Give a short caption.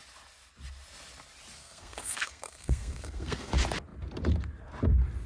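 Camera handling noise in a cramped truck camper.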